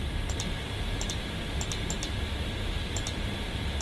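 Light, sharp computer mouse clicks, several in quick pairs, scattered over a few seconds above a steady low background hum.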